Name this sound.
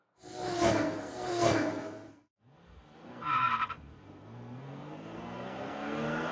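siren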